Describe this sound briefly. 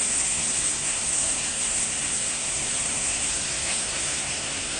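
Steady rush of water from a tall waterfall, the Ouzoud Falls, falling onto rock.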